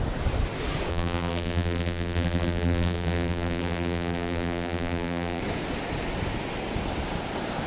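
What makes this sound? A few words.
ocean waves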